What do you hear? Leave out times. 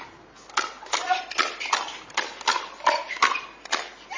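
Pickleball paddles striking the plastic ball in a long rally of soft dinks, sharp pops at irregular spacing.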